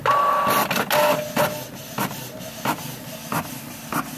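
Canon MP620 inkjet printer starting to print a nozzle check test page. Its motors whine with steady tones for the first second and a half, then give a run of short clicks about twice a second as the printing goes on.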